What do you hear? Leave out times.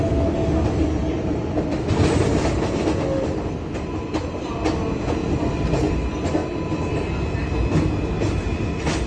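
Kawasaki R188 subway car running between stations, heard from inside: a steady rumble of wheels on rail with clicking from the rail joints. Over it.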